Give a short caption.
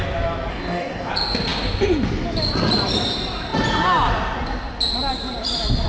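Basketball being dribbled and bounced on a sports hall floor during a game, with players' shouts echoing in the hall.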